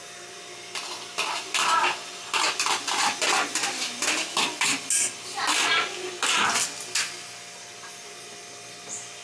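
A spoon scraping and knocking against a plastic bowl and the metal inner pot of an electric pressure cooker as food is scraped into the pot and stirred: a quick run of clatters and taps that starts about a second in and stops about two seconds before the end.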